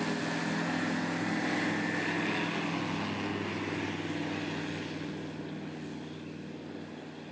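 Skyranger Swift ultralight's propeller engine running under power on the takeoff roll. It grows loudest as the plane passes close, about two to three seconds in, then fades as it lifts off and climbs away.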